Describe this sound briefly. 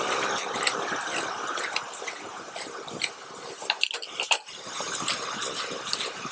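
Motorcycle fork parts being handled and fitted back together: many small metal clicks and clinks.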